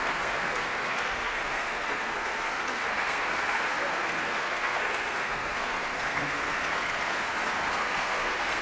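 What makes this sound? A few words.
applause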